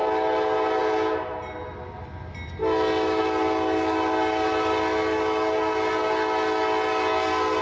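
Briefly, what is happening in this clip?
A Norfolk Southern diesel locomotive sounds its multi-chime air horn for a grade crossing.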